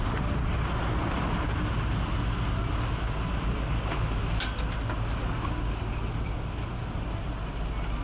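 Lake passenger boat under way: its engine running with a steady low drone, mixed with the rush of water and wind. A single sharp click about four seconds in.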